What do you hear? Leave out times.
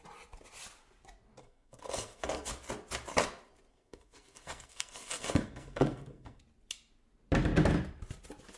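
Corrugated cardboard being ripped and torn apart by hand in irregular bursts, with sharp snaps and thuds as pieces are wrenched off and dropped on a hard floor.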